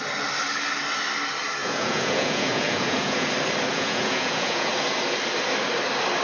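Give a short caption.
Aircraft turbine engines running on an airfield apron: a steady, loud noise with a thin high whine.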